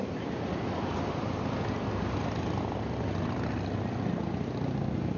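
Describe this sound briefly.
City street traffic: a steady wash of cars and other vehicles on a busy road.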